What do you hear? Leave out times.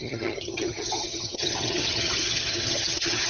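Salmon fillets searing in hot vegetable oil in a frying pan.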